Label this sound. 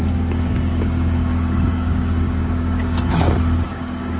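engine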